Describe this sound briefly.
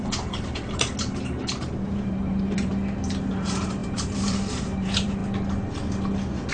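Two people eating tteokbokki and fried snacks: wet chewing and lip smacks, with scattered sharp clicks of utensils against plastic food containers, over a faint steady hum.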